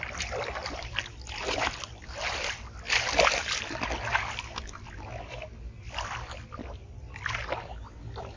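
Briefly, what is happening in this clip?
Shallow muddy water splashing and sloshing in irregular bursts as hands grope and sweep through it.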